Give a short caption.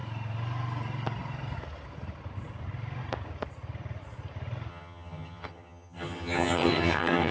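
A small motorcycle or scooter engine running with a steady low hum, with a few light clicks.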